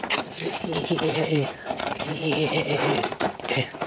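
Indistinct speech from a man's voice in two short stretches, with a few sharp clicks and crinkling from handling the card-game packaging and folded play mat.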